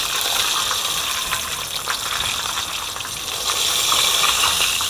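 Hot oil sizzling in a small frying pan around a battered mullet fillet, a steady hiss that swells slightly near the end, with a few faint clicks of a fork working in the pan.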